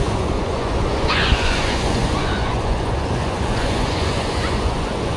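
Ocean surf washing up the beach in a steady rush, with wind buffeting the microphone. A single short knock about a second in.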